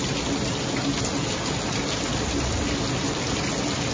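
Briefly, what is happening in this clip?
Heavy thunderstorm rain pouring steadily, with thunder.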